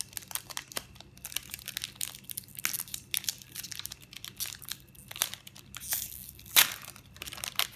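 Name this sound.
wrapper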